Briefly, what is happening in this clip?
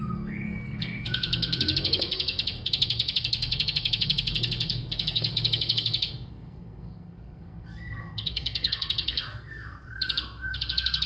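Caged prinia (ciblek sawah) singing in 'ngebren' style.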